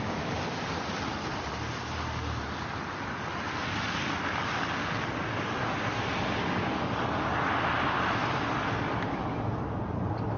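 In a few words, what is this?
vehicle engine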